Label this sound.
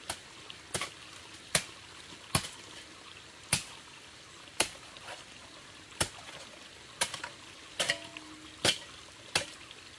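chopping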